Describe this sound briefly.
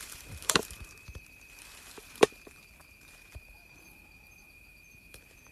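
A steady, high-pitched insect trill, like a cricket, runs throughout.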